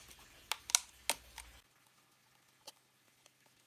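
Thin clear plastic cup handled in the fingers: a few sharp plastic clicks and crackles in the first second and a half, then only faint ticks.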